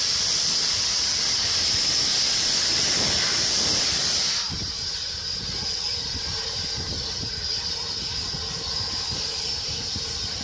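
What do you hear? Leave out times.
Bulleid Battle of Britain Pacific steam locomotives starting a train, with steam blasting from the open cylinder drain cocks. A loud hiss carries a steady high-pitched tone throughout.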